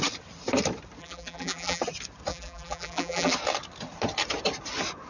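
Cardboard box and packaging of an air-fryer lid set being rummaged through: irregular crinkles, scrapes and light knocks.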